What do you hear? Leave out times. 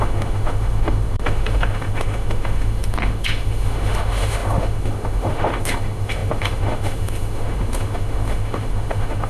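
Close-miked eating sounds: chewing, lip smacks and fingers squishing and mixing rice as mutton biryani is eaten by hand.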